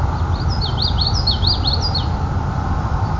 Lower Alloways Creek, NJ, USA - salem river
Dusk recording along closed section of road by a noisy, condemned bridge. Reedy, tidal wetlands.The bridge pops while birds and frogs sing.
21 April 2017